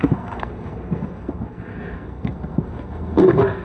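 Small plastic exterior compartment hatch on a motorhome being unlatched and opened by hand: a few light clicks and knocks, with louder handling noise shortly before the end.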